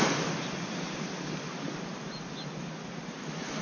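Small waves breaking and washing up a sand beach: one wash swells right at the start and fades away, with two faint high chirps about two and a half seconds in.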